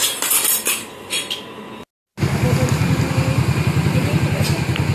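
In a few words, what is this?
dishes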